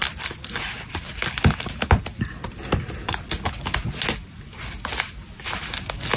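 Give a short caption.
Hands pressing and rubbing a glued paper piece flat onto a book page: irregular paper rustling and crinkling with small crackles.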